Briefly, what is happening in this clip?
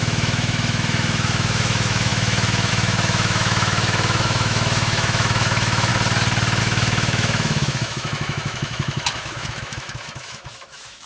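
Walk-behind power trowel running steadily.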